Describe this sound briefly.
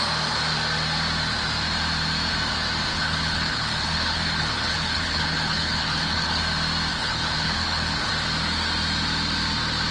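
Supercharged Honda K24 inline-four idling at about 1200 rpm on its first start, still cold.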